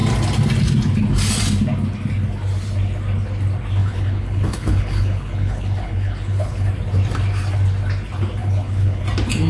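Water running from a kitchen tap into a sink while produce is washed, with light clinks of dishes and a sharp clatter about one and a half seconds in, over a low steady hum.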